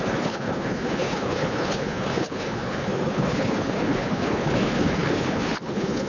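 Steady, loud rushing noise of screen-printing shop machinery, with no distinct strokes or rhythm. It drops out briefly twice.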